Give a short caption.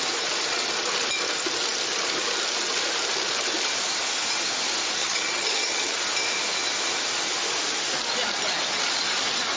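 Glass bottle labeling line running: a steady mechanical clatter from the conveyor and labeler, with glass bottles clinking against each other and a faint, steady high whine that fades in and out.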